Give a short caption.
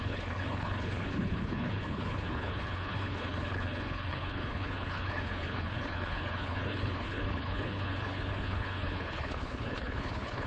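Motorcycle engine running steadily on a wet dirt trail, over a steady hiss of rain and wind.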